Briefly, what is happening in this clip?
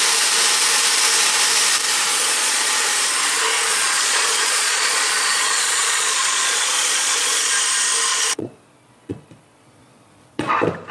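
Belt grinder abrading the forge scale off a flattened piece of damascus steel billet.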